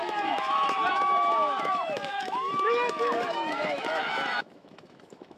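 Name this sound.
gunfire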